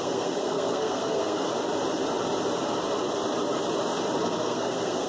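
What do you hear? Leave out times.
Steady air-conditioner noise, an even rush that does not change.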